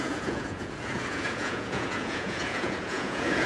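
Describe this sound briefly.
Loaded coal hopper cars of a freight train rolling past, steel wheels clicking steadily over the rail joints.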